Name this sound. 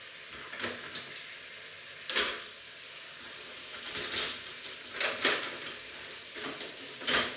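kitchen sink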